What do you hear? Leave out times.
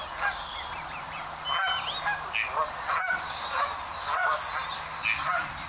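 Geese honking in many short, repeated calls.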